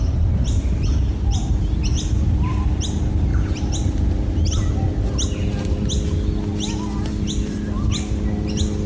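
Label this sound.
bird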